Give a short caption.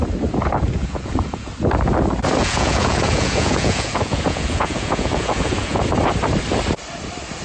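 Strong wind buffeting the microphone over waves surging and breaking on lava rock.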